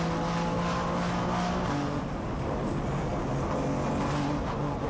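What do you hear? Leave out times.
Nissan GT-R R35's 1200 hp 3.8-litre twin-turbo V6 race engine at full throttle on a hillclimb run, the revs climbing and dropping again and again with each gear change.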